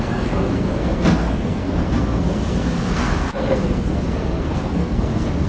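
Steady low rumble of a large, busy indoor hall, with indistinct murmured voices.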